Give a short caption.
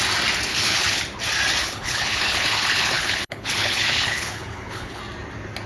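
Small electric motors and gearboxes of radio-controlled construction models whirring in repeated bursts, starting and stopping many times.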